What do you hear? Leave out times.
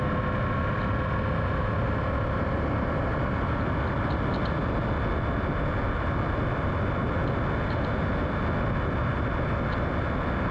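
Triumph Speed Triple 1050's inline three-cylinder engine running at a steady cruise, under loud, even wind noise.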